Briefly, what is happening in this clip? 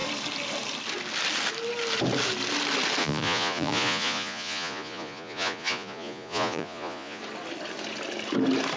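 Kitchen tap running hard into a stainless-steel sink, the water splashing over an octopus being rinsed, with scattered knocks and clatters of things handled in the sink.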